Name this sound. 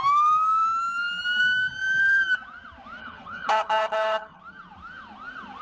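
police siren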